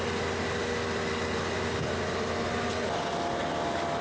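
A steady low mechanical hum and drone, with faint held tones that shift pitch about three seconds in and a small click near the middle.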